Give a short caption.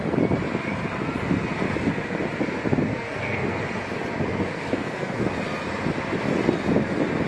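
Heavy earthmoving machinery at work: diesel engines running steadily with frequent clanks and rattles, and short high beeps now and then.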